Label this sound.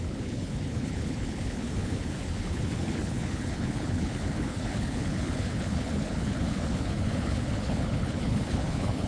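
waterfall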